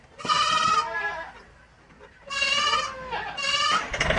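Goats bleating, three calls in a row. Near the end a tractor engine starts up and keeps running with a steady low rumble.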